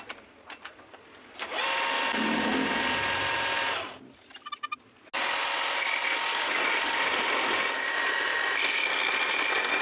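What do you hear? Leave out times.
Vertical milling machine face-milling a metal workpiece with a fly cutter: a steady machining noise with a ringing whine in it, broken by a few short drops in level.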